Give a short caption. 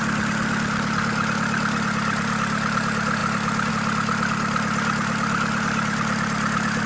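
Mitsubishi Pajero's 4M40 four-cylinder diesel engine idling steadily.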